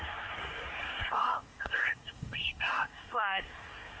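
Steady hiss of an open telephone-quality line, then from about a second and a half in a voice speaking over it, thin and cut off in the highs.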